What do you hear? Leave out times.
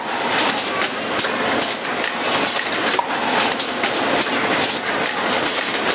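Automatic rigid box making machine running, a dense mechanical clatter of rapid clicks and knocks.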